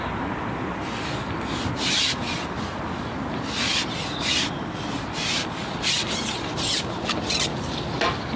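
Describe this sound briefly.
A fishing pole being drawn back and unshipped: the pole sections rub and scrape through the hands in a string of quick strokes.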